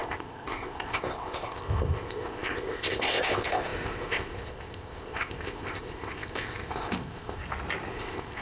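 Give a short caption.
Close-up eating sounds: chewing and crunching on fried chicken, with scattered small clicks of chopsticks against dishes and a few louder knocks.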